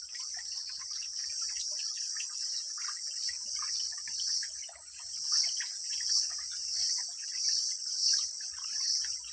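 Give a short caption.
Steady, high-pitched insect chorus with a pulsing buzz, with faint scattered chirps and ticks underneath.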